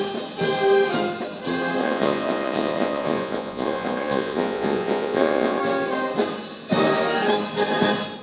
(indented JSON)
{
  "title": "Amalienborg Royal marches, København Denmark - Changing of the Amalienborg Royal guards",
  "date": "2013-09-26 12:10:00",
  "description": "A marching band accompanies the changing of the Royal guard at Amalienborg palace in Copenhagen. Tascam DR-100 with built in uni mics.",
  "latitude": "55.68",
  "longitude": "12.59",
  "altitude": "8",
  "timezone": "Europe/Copenhagen"
}